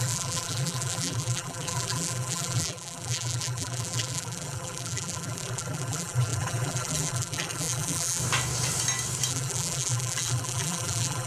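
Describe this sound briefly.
Lobster meat and asparagus sizzling on a hot teppanyaki griddle: a steady frying hiss over a low steady hum, with a few sharp clicks.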